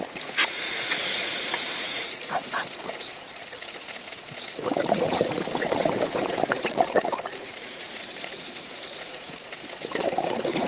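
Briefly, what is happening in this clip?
Scuba diver breathing through a regulator underwater: each inhale is a high hiss, each exhale a louder burst of rushing bubbles, about five breaths in a slow, even cycle.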